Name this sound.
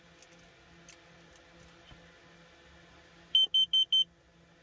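carbon monoxide alarm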